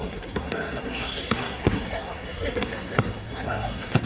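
Basketball bouncing on an outdoor concrete court: a few hard single bounces in the second half, with players' voices calling out around them.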